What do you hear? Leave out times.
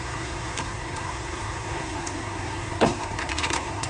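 Hydraulic rescue tool biting into a car's body with sharp cracks of breaking metal and glass.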